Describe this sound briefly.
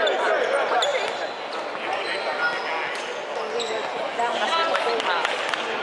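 Indoor basketball game: a basketball bouncing on a hardwood court amid the voices of players and spectators, echoing in a large hall, with many short sharp knocks throughout.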